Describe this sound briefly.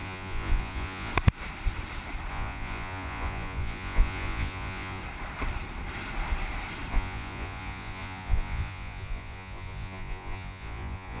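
Strong wind buffeting the microphone of a camera mounted on a windsurfing rig, with water rushing and splashing under the board as it planes over choppy waves. A few sharp knocks stand out.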